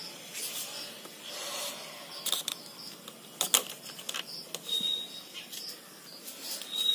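Hands working a scooter's rear-view mirror stem and the fog-light bracket clamped beneath it: scattered sharp clicks and rubbing as the mirror is turned and adjusted on its mount.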